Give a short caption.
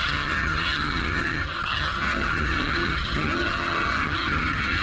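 450-class motocross bike engine under race load, its pitch rising and falling again and again as the rider revs through the gears and backs off for corners. Steady wind rush lies beneath it.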